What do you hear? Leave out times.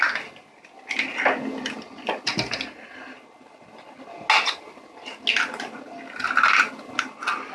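Raw eggs being cracked with a kitchen knife: several sharp taps of the blade on the shells at uneven intervals, with the shells breaking and light handling noise between them.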